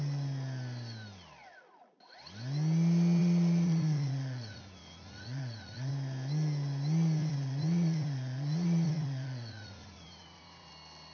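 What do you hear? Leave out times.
Brushless outrunner motor driven by a HobbyKing F40A ESC flashed with SimonK firmware, its electric whine rising and falling as the throttle is swept up and down several times.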